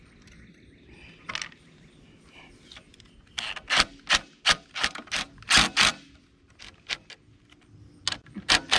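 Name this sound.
cordless driver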